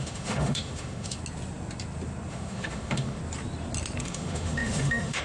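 Scattered metallic clinks and knocks as a washing machine's motor and its surrounding metal parts are worked loose by hand, the loudest knock a little past four and a half seconds in.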